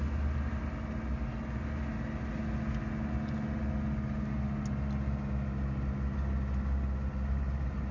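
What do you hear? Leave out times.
Engine of a heavily loaded truck running steadily on a steep downhill road.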